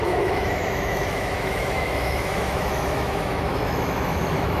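Inside a C751B metro train car running through a tunnel: steady rumble of the wheels and running gear on the rails, with a faint steady high tone above it.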